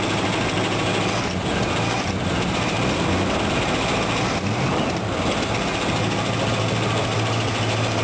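Chrysler V8 in an old Plymouth running, its throttle opened a little by hand at the carburettor. Engine speed rises about four and a half seconds in, then holds steady.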